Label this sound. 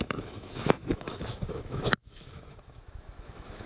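camera handling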